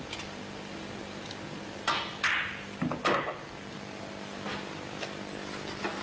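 Pool cue striking the cue ball and the balls clacking together: four sharp clicks within about a second and a quarter, starting about two seconds in, with a few fainter clicks after. A steady hum of the hall runs underneath.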